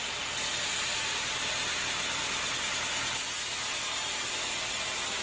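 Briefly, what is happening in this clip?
Band sawmill running steadily as it saws a teak log: a loud, even machine hiss and hum from the motor and the running band blade.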